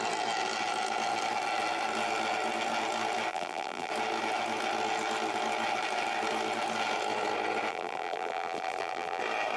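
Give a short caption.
Vintage 1970s Rolla-Matic toy washing machine running after its repair: its small electric motor whirs steadily as the drum and pulley wheel turn.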